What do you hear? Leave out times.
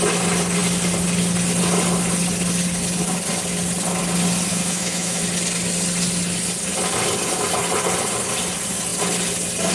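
Pressure cooker heating on a lit gas burner, giving a steady hiss over a constant low hum, with faint scattered ticks.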